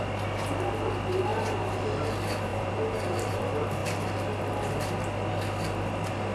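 Small kitchen knife peeling the skin off a ripe peach: faint, scattered ticks and scraping as the blade cuts through the skin, over a steady low hum.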